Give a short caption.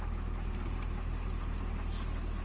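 A 2011 Cadillac CTS-V's 6.2-litre supercharged LSA V8 idling steadily with an even low hum.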